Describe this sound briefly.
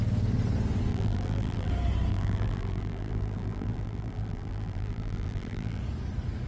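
Steady city street traffic with motorbike and car engines passing close by, as a low rumble with a few louder swells.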